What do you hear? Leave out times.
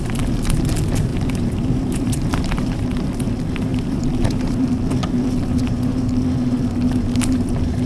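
Mountain bike ride on a gravel and dirt trail heard from a bike-borne camera: a steady low rumble of tyres and wind on the microphone.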